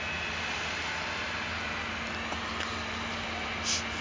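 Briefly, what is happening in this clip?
New Holland CX combine harvester running under load while harvesting maize with an eight-row Geringhoff corn header: a steady low engine drone with scattered clicks and cracks.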